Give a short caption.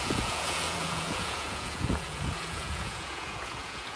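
Audi A6 2.8 Quattro's V6 petrol engine working under load as the car drives through mud and puddles, its tyres splashing through water, with wind buffeting the microphone. The sound gradually fades as the car pulls away.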